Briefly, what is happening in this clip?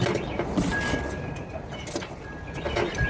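Potting soil being poured from a plastic tub into a plastic plant pot and pressed down by hand: irregular rustles, scrapes and taps of soil and plastic. Birds chirp faintly at times.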